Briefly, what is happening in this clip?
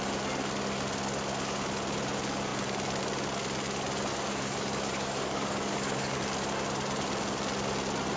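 Helicopter running steadily in flight: an even rushing drone with a low steady hum underneath.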